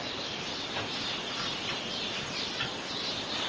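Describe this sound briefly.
Light wooden clicks and knocks as the flyer and bobbin are fitted into the uprights of a beech spinning wheel, scattered and irregular.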